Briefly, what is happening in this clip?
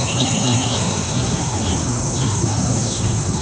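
Outdoor ambience: a steady high-pitched insect drone with scattered small bird chirps, over a low rumble of wind on the microphone.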